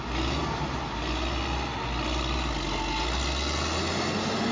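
Caterpillar 140K motor grader's six-cylinder diesel engine running under load as the grader spreads asphalt with its blade, a deep steady rumble. Near the end the lowest rumble drops away and a steadier, higher hum takes over.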